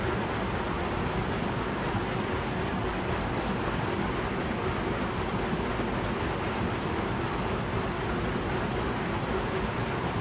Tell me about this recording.
Moulin de Lugy - côte d'Opale, Roue hydraulique, Ambiance extérieure